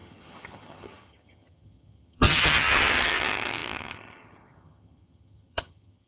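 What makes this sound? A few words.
gunshot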